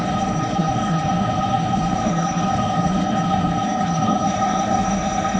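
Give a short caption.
Steady drone of a helicopter: several constant high whining tones over a low hum, unchanging throughout.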